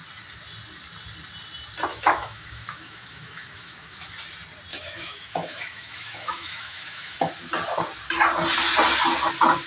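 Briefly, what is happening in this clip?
Bottle gourd and potato pieces sizzling in oil in a kadai, stirred with a steel spatula that scrapes and taps against the pan many times.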